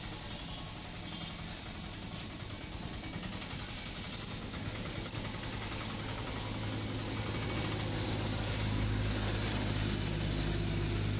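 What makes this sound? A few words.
engine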